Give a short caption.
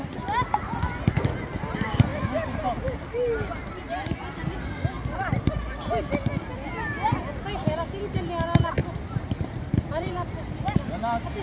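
Children's voices calling out across an outdoor football pitch, with the sharp knocks of footballs being kicked a few times.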